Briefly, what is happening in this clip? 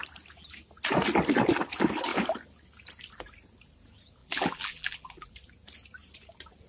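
Shallow water sloshing and splashing in irregular bursts with short pauses between, as a carpet-lined gold sluice board is dipped, shaken and rinsed, washing the concentrate into a gold pan.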